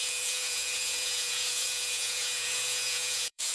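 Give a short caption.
Wet polisher (a grinder with a water feed) running under load, its 50-grit pad grinding a concrete countertop: a steady high motor whine over the gritty scraping of the abrasive on concrete.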